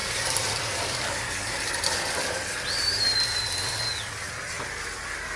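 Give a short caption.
Machinery running with a steady hiss over a low hum.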